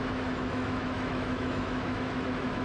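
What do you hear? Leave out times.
Heavy asphalt paving equipment, a Roadtec SB-2500e Shuttle Buggy material transfer vehicle feeding a paver, running continuously under diesel power. It makes a loud, unchanging machine drone with a steady low hum.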